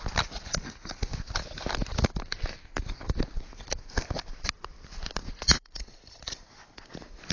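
Dense, irregular crackling clicks and knocks from fingers handling an action camera, rubbing and tapping on its case and microphone. The sound cuts out briefly just before five and a half seconds in.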